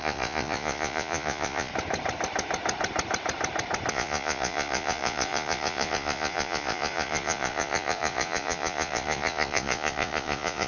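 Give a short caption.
Small engine of a long-arm pond aerator running steadily, with a fast, even train of firing pulses.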